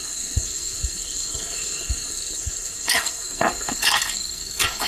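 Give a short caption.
Insects keep up a steady high-pitched drone throughout. Irregular sharp knocks and rustles come in clusters and are louder than the insects.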